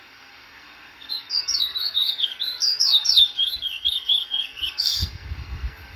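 Caged Trinidad bullfinch (chestnut-bellied seed finch) singing: a fast run of high, falling twittering notes lasting about three and a half seconds, then two sharp single notes. A low rumble sounds under the second half.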